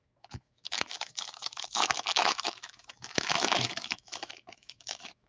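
A stack of Panini Prizm football cards being handled and flicked through, the cards clicking against each other, with the plastic pack wrapper crinkling.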